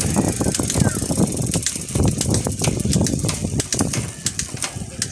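Shimano Deore M6100 12-speed mountain-bike drivetrain being run by hand on a stand during a shifting test: the chain runs over the cassette and through the rear derailleur while the rear wheel spins, with a rapid run of mechanical clicking that thins out and dies down near the end.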